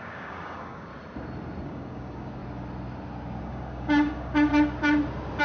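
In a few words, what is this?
truck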